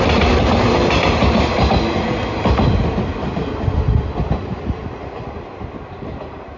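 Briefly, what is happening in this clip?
A 115 series electric train passes with wheels clattering over the rail joints in a run of sharp clicks.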